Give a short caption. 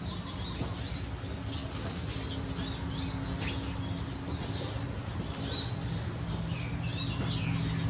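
A flock of small birds chirping in the trees, many short high calls overlapping continuously, over a low steady hum.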